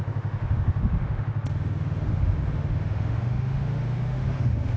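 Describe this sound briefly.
Yamaha YZF-R6 inline-four engine with an Akrapovič exhaust, running continuously as the motorcycle is ridden.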